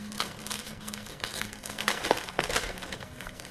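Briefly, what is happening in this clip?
Paper wrapping being unfolded from two pork chops, crinkling and rustling in a run of irregular crackles.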